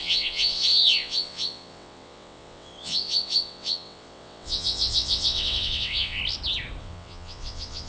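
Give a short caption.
Common chaffinch singing.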